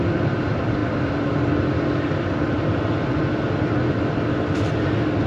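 Steady road and tyre noise of a Volkswagen ID.7 electric car on the move, with a faint hum underneath that drifts slightly in pitch.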